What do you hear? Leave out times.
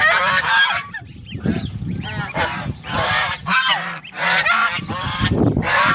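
A group of white domestic geese honking and calling almost without a break, many calls overlapping, with a few short lulls.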